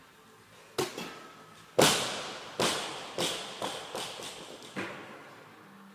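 A small plastic bottle dropped onto a rubber gym floor, knocking down and bouncing in a string of about eight knocks. The loudest knock comes about one and a half seconds in, and the rest come quicker and fainter, each echoing in the large hall.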